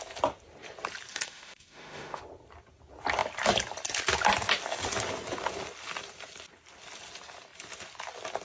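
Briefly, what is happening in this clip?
Hands squeezing and crumbling hydrophobic-coated chalk in a basin of water: bouts of water splashing and dripping mixed with soft crunching of the chalk, coming and going in several bursts after a short quiet start.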